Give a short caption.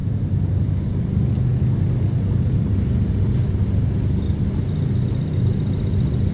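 A car engine running with a steady low rumble.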